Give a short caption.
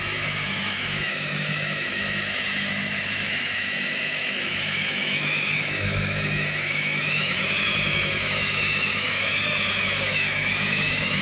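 Electric rotary polisher switched on and running with its foam pad on the car's clear coat, a steady motor whine. The pitch dips and recovers several times.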